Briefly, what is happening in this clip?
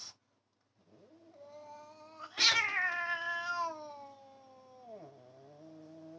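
Domestic cats in a territorial standoff through a window, yowling: long, wavering, drawn-out calls that slide slowly down and back up in pitch.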